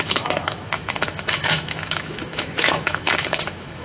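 Irregular crinkling of a foil anti-static bag and bubble-wrap packaging being handled, thinning out near the end.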